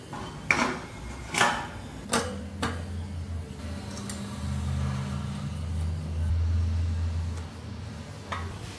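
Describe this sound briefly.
Steel motorcycle parts clinking and clanking as a rear axle is pushed through the wheel hub, sprocket and swingarm.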